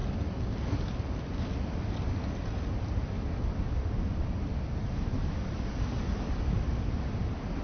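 Ocean surf washing against rocks, with wind buffeting the microphone: a steady rushing noise, heaviest in the low rumble.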